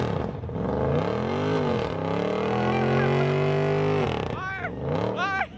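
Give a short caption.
Dodge Charger 392's 6.4-litre HEMI V8 revved hard in repeated rising and falling swells against the held brake during a burnout, spinning the rear tyres into smoke.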